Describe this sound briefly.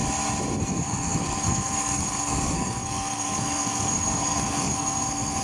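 Electric large-scale radio-controlled model of an Aérospatiale SA 315B Lama helicopter hovering and setting down. Its motor gives a steady high whine over a lower hum, both holding one pitch, mixed with the rotor's churning noise.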